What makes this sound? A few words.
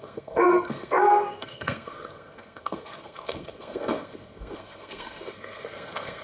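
dog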